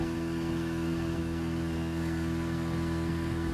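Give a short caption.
Mercury outboard motor running steadily at a constant cruising speed, driving a small runabout through the water.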